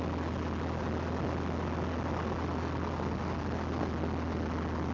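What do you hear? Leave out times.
Steady engine and road noise heard inside the cabin of a moving car, a constant low rumble with no changes.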